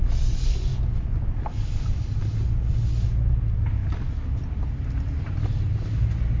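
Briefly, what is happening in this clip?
Vehicle engine running steadily under load, heard from inside the cab.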